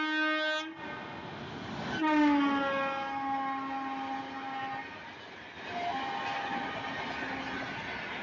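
Indian Railways electric locomotive's horn sounding loud and long, breaking off about half a second in. A second blast starts about two seconds in, dipping in pitch at its start as the locomotive passes, and a fainter tone follows later. Through the second half the passing coaches' wheels rumble and clack over the rails.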